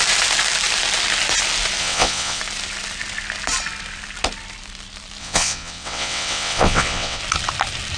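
Pancake batter sizzling in a frying pan, the hiss fading away over several seconds. Sharp light clicks come now and then, with a low thump and a few more clicks near the end.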